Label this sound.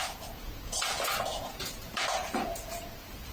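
hand mixer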